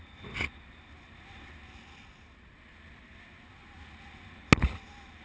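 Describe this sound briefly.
Wind rushing over a camera microphone in paraglider flight.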